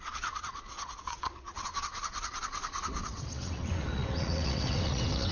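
Teeth being brushed with a toothbrush: rapid back-and-forth scrubbing strokes for about three seconds. The strokes then stop, leaving a faint low hum.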